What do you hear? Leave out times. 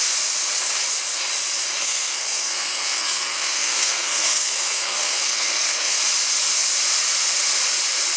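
Propane torch burning with a steady hiss, its flame held on a stuck brake drum retainer screw to heat it red hot so that it will turn out.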